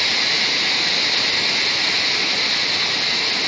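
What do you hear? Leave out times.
Cicadas calling in a continuous high-pitched drone.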